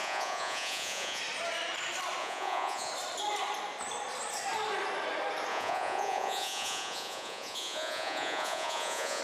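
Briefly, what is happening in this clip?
A basketball bouncing on a hardwood gym floor during play, with players' and spectators' voices throughout.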